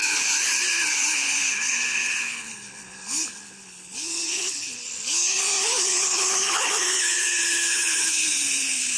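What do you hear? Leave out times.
Traxxas T-Maxx 3.3 nitro RC truck's small two-stroke glow engine revving up and down in high-pitched sweeps as it is driven, several throttle bursts in a row.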